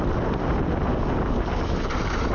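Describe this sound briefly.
Steady wind rushing over a handlebar-mounted camera's microphone as a gravel bicycle rolls along a dirt forest road, with the low rumble of the tyres on the rough surface.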